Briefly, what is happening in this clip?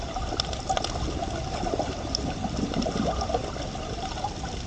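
Underwater ambience on a shallow coral reef, picked up by a submerged camera.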